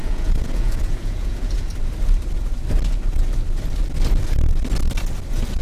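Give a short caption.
Off-road vehicle driving over a rough dirt track: a loud, continuous low rumble of engine and tyres, broken by several sharp knocks and jolts from bumps in the track.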